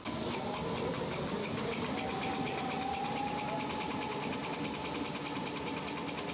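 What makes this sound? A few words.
rewinding machine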